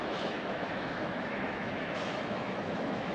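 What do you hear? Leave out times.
Narrow-gauge steam locomotive.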